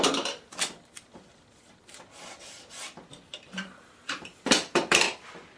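A painting and a card mount being handled on a wooden easel: short scrapes, rubs and knocks, the loudest a cluster about five seconds in.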